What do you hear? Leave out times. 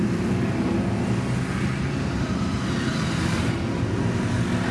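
Many motorcycles riding past one after another in a procession, engines running and revving. Their pitch rises and falls as each bike goes by.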